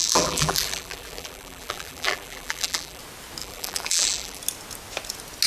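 Channel-lock pliers gripping and crimping a metal cigarette lighter socket set in a plastic dash panel: scattered metallic clicks and creaks, a cluster at the start and a louder crack about four seconds in.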